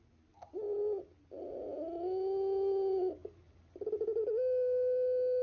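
Puter pelung (ringneck dove, Streptopelia risoria) cooing loudly. A short coo comes about half a second in, then a longer held coo. After a brief pause, a rattling start settles into a long, steady drawn-out coo.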